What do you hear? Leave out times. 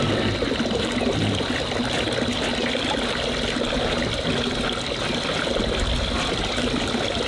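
Running water splashing steadily, with a faint steady high-pitched tone along with it.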